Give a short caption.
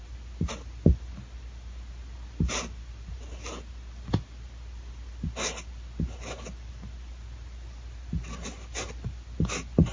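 Sharpie marker drawing on poster board in short, irregular strokes, with a few light knocks in between.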